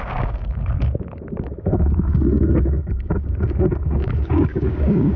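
Whitewater foaming and splashing around a surfboard, heard from a GoPro on the board's nose just above the water, with wind buffeting the microphone as a heavy low rumble. The level dips briefly about one and a half seconds in, then the rush and splatter pick back up.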